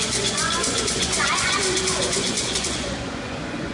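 Thai fortune sticks (siam si) rattling in their cylinder as it is shaken fast and evenly, about ten shakes a second. The shaking is meant to make one numbered stick fall out, and it stops about three seconds in.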